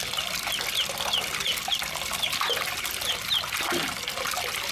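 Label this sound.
running tap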